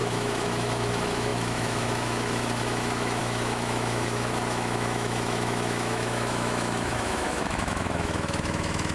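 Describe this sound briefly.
Ariens 1028 snowblower engine running steadily on a test run after a gearbox replacement.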